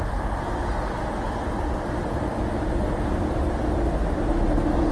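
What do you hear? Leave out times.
Motorway traffic passing below, a steady rushing rumble.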